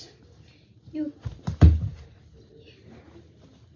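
A soccer ball kicked with a bare foot, one dull thump a little under two seconds in.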